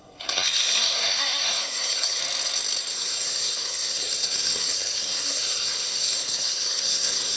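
Angle grinder starting up about half a second in, its pitch rising as it spins up, then running steadily as it cuts into a concrete block. The blade is one the user judges dull ("that blade is crap").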